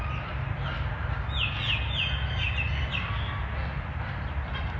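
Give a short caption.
Farmyard birds calling over a steady low rumble.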